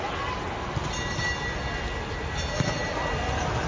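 Volleyball rally sounds over a steady low rumble in a large indoor hall: a sharp slap of the ball being hit about three seconds in. Before it there is a drawn-out high squeak, typical of sneakers on the court, and faint voices.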